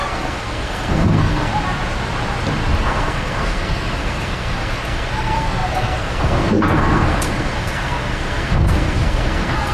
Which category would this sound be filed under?
Soundscapes > Other